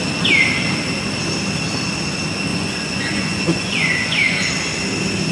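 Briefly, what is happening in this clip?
Steady high-pitched insect drone, with four short falling chirps.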